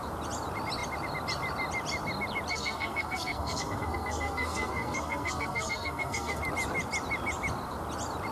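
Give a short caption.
Musk lorikeets giving shrill, sharp chirps, one after another.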